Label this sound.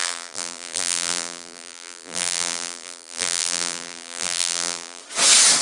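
scraping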